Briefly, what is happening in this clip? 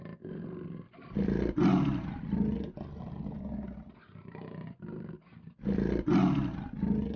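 Big cat vocalizing: a run of short calls with brief breaks between them.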